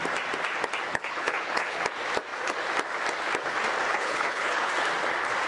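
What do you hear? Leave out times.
Concert-hall audience applauding.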